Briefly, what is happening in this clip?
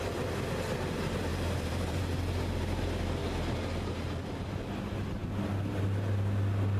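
A Class 144 Pacer diesel multiple unit running past at close range, its underfloor diesel engines droning steadily over the rumble of its wheels on the rails, growing gradually louder as it passes.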